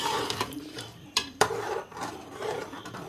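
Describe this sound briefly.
Metal spoon stirring a thick curry in a metal pot, scraping along the pot and knocking against its sides, with several sharp clinks.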